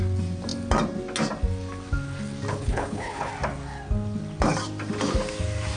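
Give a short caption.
Chicken pieces sizzling in a steel wok while a metal spatula stirs and scrapes them, knocking sharply against the wok many times.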